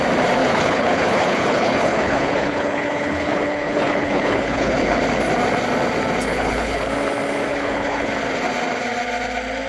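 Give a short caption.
Brushless motors and 8-inch propellers of a Hobbyking X525 quadcopter in flight, heard through its onboard camera's microphone: a steady buzzing hum whose pitch wavers slightly up and down.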